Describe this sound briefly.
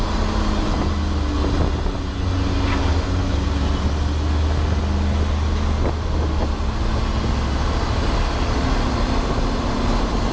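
A race car's engine under hard driving, heard from inside the car: steady loud running over road and wind noise, the pitch dropping and climbing with lifts and gear changes.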